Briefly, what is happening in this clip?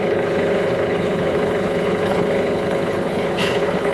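A motor running steadily: a constant hum made of several steady tones.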